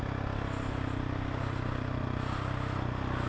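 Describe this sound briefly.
Adventure motorcycle engine running steadily while riding a gravel track, with wind and road noise.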